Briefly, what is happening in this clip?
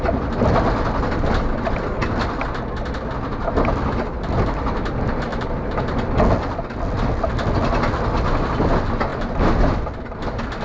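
City bus driving along a street, heard from the driver's cab: a steady rumble of engine and tyres with frequent knocks and rattles.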